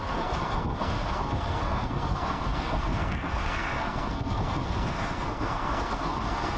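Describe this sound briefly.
Passenger train running at speed: a steady rumble of coach wheels on the rails, mixed with wind rushing past an open coach window.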